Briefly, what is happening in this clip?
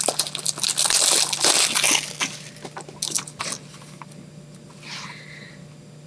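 Plastic shrink-wrap being torn and crinkled off a Blu-ray case, in long stretches of dense crackling.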